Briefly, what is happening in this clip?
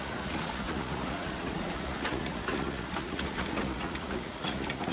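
Train rolling along the rails: a steady low rumble with irregular sharp clacks as the wheels cross rail joints and a set of switch points.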